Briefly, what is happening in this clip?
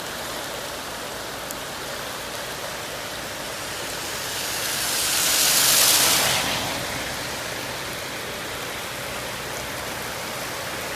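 Fast-flowing flash floodwater rushing in a steady roar-less hiss.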